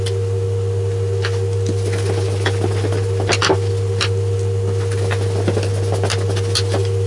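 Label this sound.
cordless drill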